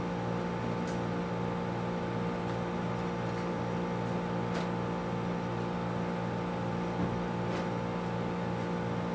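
Steady machine hum with several fixed tones and a slight regular pulse, with a few faint clicks.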